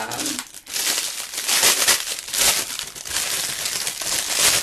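Plastic packaging crinkling as it is handled and pulled open. It is loud and goes on without a break from about half a second in.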